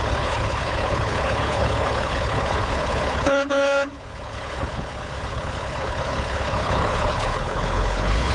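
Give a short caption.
A Caterpillar C12 inline-six turbo diesel in a Freightliner Century Class semi truck running.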